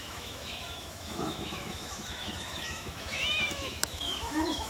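Domestic cats meowing in short calls, the clearest about three and a half seconds in. There is a single sharp click about four seconds in.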